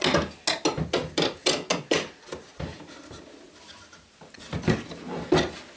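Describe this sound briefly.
Cast-iron G-clamps being set on a stack of wooden boards and screwed down by hand: irregular metallic clanks and knocks as the clamp frames and screw pads meet the wood and each other.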